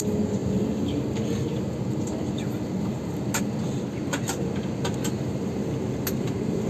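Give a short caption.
Cabin noise of an Airbus A321neo taxiing: a steady low rumble of the engines and rolling gear, with a faint held whine and scattered light clicks.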